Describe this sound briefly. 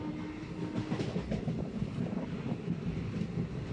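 Indian Railways passenger train running at speed, heard from inside a coach: a steady rumble with wheels clattering over the rail joints.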